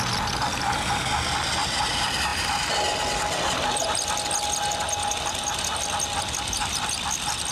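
Battery-powered Thomas TrackMaster toy engine running along plastic track, its small electric motor giving a steady whine over a regular rapid clicking. The whine steadies into a clear tone about two and a half seconds in.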